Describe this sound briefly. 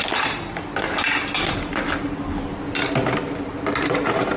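Metal tongs clicking and knocking against a plastic jar and the shells of salted crabs as the crabs are lifted out of the brine and set on a plate, in irregular sharp clicks. A steady low hum runs underneath.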